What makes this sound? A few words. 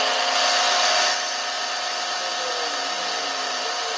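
milling machine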